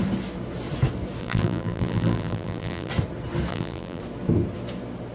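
Lentil and bulgur kebbeh dough being kneaded by hand in a glass bowl: soft, irregular squishing and thudding, with two sharper knocks about a second and a second in.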